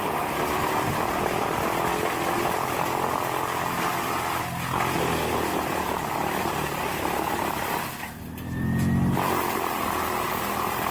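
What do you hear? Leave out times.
Tractor-driven wood chipper grinding a tree trunk fed in by its crane: a loud, continuous chipping and grinding over the heavy engine. A few times the chipping briefly drops out and the engine note rises.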